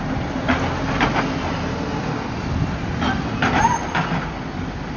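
Narrow-gauge electric tram pulling away along the track, with a low running rumble and sharp wheel clicks over the rail joints and points.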